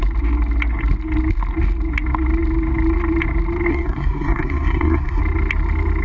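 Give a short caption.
Steady low rumble of wind and rolling noise on a bike-mounted action camera while cycling.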